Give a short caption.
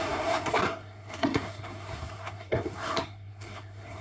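Cardboard box flaps and packaging being handled.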